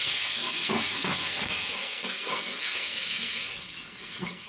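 Cold water running from a kitchen tap over a whole raw chicken in a metal colander in the sink, rinsing off the surface salt of the brine, with a few soft knocks as the bird is handled. The water stops near the end.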